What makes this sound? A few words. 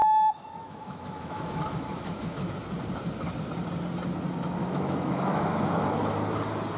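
steam train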